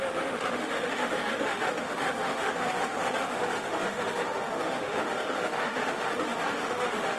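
Handheld butane torch flame hissing steadily as it is swept over wet white acrylic paint to pop surface bubbles.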